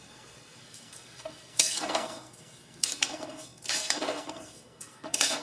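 A spatula scraping and stirring grated amla and sugar around a metal kadai, in four strokes that start about two seconds in.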